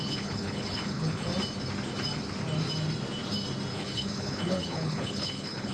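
Bell on a running juice machine tinkling in a steady, clockwork-like rhythm, about twice a second, over a steady low hum and street noise.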